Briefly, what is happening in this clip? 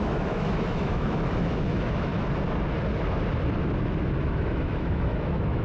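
Jet airliner passing close.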